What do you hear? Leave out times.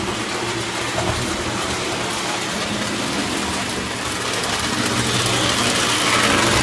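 Electric O-gauge model trains running on metal three-rail track: a steady motor hum with wheel rumble on the rails.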